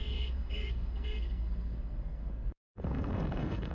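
Truck horn heard from inside the cab over the low drone of the running engine: a held blast that stops about half a second in, then two short toots. After a sudden break the sound changes to a steady rush of wind and road noise from outside the moving truck.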